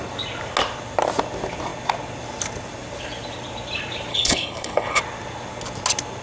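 About a dozen scattered sharp clicks and taps in uneven clusters, the loudest just under a second in, as a kitten plays and scrambles right against the camera.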